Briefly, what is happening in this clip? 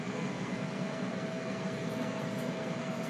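Steady fan-type mechanical hum with a thin, unchanging whine running through it.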